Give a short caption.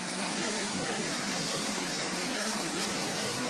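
Hundreds of drum kits played together, about 800 drummers at once: a loud, dense, continuous wash of drums and cymbals with no single beat standing out.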